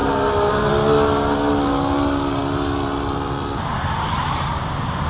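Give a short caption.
Saito FA-62 four-stroke glow engine of an RC model plane running in flight, its pitch dropping as it passes over.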